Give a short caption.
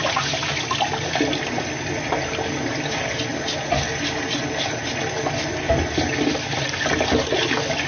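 Tap water running into a sink while live crabs are scrubbed with a brush, with many small clicks and knocks of shell and brush throughout.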